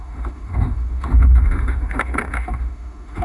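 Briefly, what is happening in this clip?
Wind buffeting the microphone in irregular gusts over water rushing along the hull of a Tripp 37 sailboat under way, with scattered sharp knocks.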